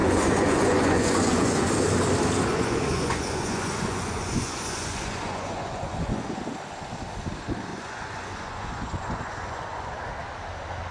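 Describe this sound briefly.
Tram running on street rails.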